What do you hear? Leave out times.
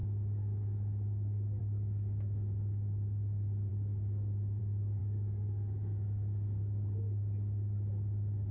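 Bombardier Q400's turboprop engine and six-bladed propeller heard from inside the cabin on final approach.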